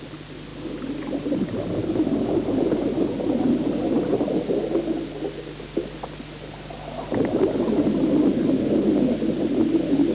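A scuba diver's exhaled air bubbling and gurgling out of the regulator underwater, in two long breaths: one from about half a second in, the next from about six and a half seconds in. A faint steady low hum runs beneath.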